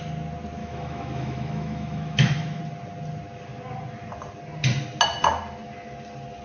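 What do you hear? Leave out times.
Boiled quail eggs being peeled by hand over a ceramic bowl: a few sharp clicks and clinks of shell and egg against the bowl.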